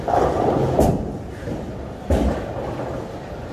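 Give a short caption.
Bowling alley din: heavy bowling balls rumbling and knocking against each other in the ball return, with three louder bursts of clatter.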